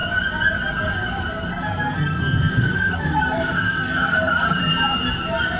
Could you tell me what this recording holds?
Soundscapes > Urban
GREENLINE 002 LOOPED
The sound of an MBTA Green Line train in downtown Boston screeching as it rounds a corner. This sound is looped smoothly.
subway, screeching